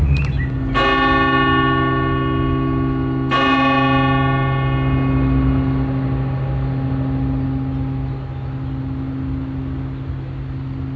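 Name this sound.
church bell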